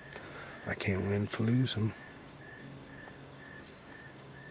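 A steady, high-pitched drone of insects calling in the woods, with a second, lower insect call pulsing a few times a second. A man's low voice speaks briefly about a second in.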